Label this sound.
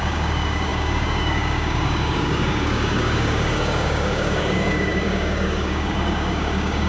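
tractor engine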